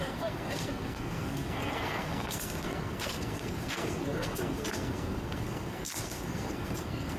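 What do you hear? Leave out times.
Indistinct voices of people talking over steady background noise, with a handful of sharp clicks scattered through.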